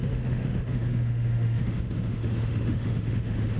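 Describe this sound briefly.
Suzuki GSX-S1000Z's inline-four engine running under way with a deep note, its pitch sagging as the bike slows from about 100 km/h to city speed.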